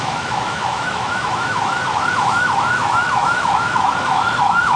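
An emergency vehicle's siren in a fast yelp, its pitch sweeping up and down about four times a second and slowly getting louder, over a low traffic rumble.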